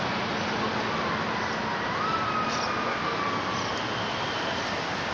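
Steady outdoor background noise with a faint thin tone that glides up and holds for about a second and a half near the middle.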